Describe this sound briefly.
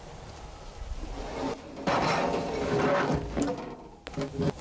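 A heavy white oak cant being turned and shifted on a sawmill bed with a cant hook: a string of separate wooden knocks and metal clunks as the timber drops and is pushed against the mill's stops.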